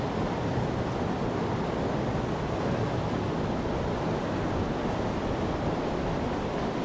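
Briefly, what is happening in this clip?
Waterfall, water pouring down in a loud, steady rush.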